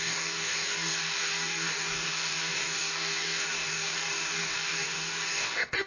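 Handheld rotary tool spinning a polishing wheel, buffing machine polish onto a zinc-plated diecast car body. It runs with a steady whine, then stops near the end.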